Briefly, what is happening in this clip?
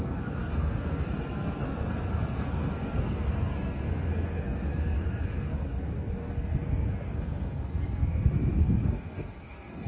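Jet aircraft engines running at the airport: a steady rumble.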